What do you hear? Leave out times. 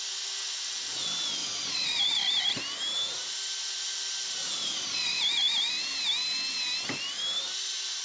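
Makita XPH07 18V brushless hammer drill boring a series of holes into a wooden 4x4. The motor whine sags and wavers in pitch as the bit cuts.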